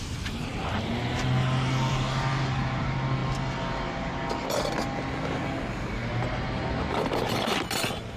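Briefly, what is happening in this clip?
Butter sizzling and foaming as it melts in a hot cast iron skillet on a portable butane stove: a steady hiss, with a few sharp clinks and knocks now and then.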